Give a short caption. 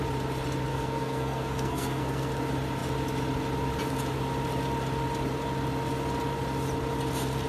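Case JX100 tractor's diesel engine running steadily under load while pulling a subsoiler through the soil.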